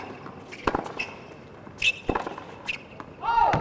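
A tennis serve and a short rally: sharp knocks of the ball being struck by rackets and bouncing on a hard court, about six in all. Near the end comes a short, high-pitched vocal cry.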